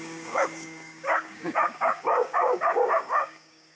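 A dog barking repeatedly: a couple of single barks, then a quick run of about eight barks that stops near the end. Under the barks is the steady hum of a model airplane's motor at takeoff power.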